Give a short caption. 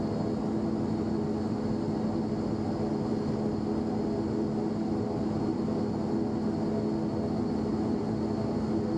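Cabin sound of an ATR 42-500's Pratt & Whitney PW127 turboprop engines and six-blade propellers while the aircraft taxis: a steady drone with a strong low hum.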